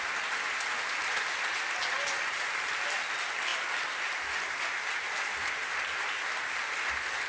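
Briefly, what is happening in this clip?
Audience applause, a dense steady clapping that holds at one level without letting up.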